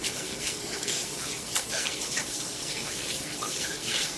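Kitchen tap running faintly into a sink as hands are washed, with small splashes and drips.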